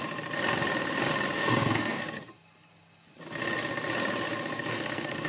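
Sewing machine stitching a seam through cloth in two runs. The machine stops for about a second about two seconds in, then starts again and stops shortly before the end.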